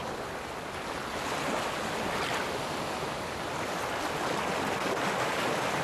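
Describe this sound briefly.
Ocean surf breaking and washing up a sandy beach, rising and falling in several swells.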